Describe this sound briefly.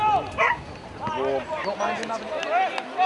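A dog barking in short, irregular barks, mixed with men's voices calling out across a football pitch.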